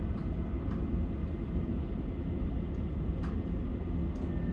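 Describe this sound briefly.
Stockholm metro train running on its tracks, heard from inside the carriage.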